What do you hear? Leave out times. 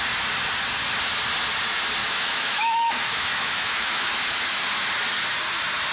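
LSWR T3 No. 563, a Victorian 4-4-0 steam locomotive, stands with steam escaping and hissing steadily.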